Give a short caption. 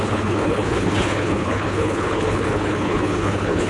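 Steady hum of running kitchen machinery with a constant low drone, and a few faint light clicks.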